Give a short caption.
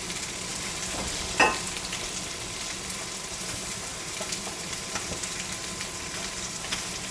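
Chicken thighs frying skin-side down in a stainless steel skillet: a steady sizzle with scattered small pops and crackles, and a few brief louder clicks. It is the fat rendering out of the skin as it browns and crisps.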